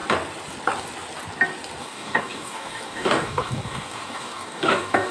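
Wooden spatula stirring chopped snake gourd in a hot oiled kadai, over a steady frying sizzle, with about seven sharp scrapes and knocks against the pan. This is the vegetables being sautéed with salt.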